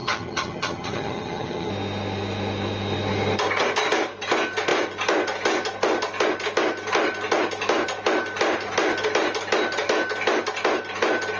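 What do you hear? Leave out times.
Belt-driven mechanical power hammer (belt hammer) forging hot steel, its ram striking the work in fast, even blows.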